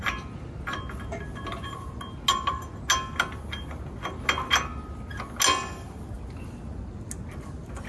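Steel hitch pins and the metal frame of a tractor's three-point quick hitch clinking and tapping as the pins are pulled and handled: scattered light metallic clicks with a brief ring, the loudest about five and a half seconds in.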